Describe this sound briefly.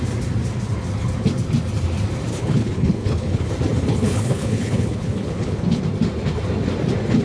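SNCF Z 5300 stainless-steel electric multiple unit rolling along the platform. Its wheels clack over the rail joints over a steady low rumble and a faint even hum.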